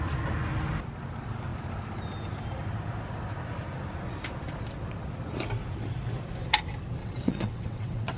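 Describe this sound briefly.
Hand tools clinking and knocking against metal engine parts while the serpentine belt tensioner is released and parts are refitted: many short sharp clicks over a steady low hum, with abrupt shifts in the background where the footage is cut.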